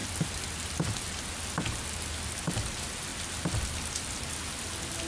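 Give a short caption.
Steady rain falling.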